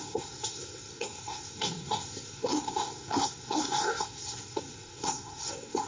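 Wooden spatula stirring and scraping against a frying pan in irregular strokes, about two a second with a short pause about three and a half seconds in, over a faint steady sizzle of onion, garlic and ginger frying in oil.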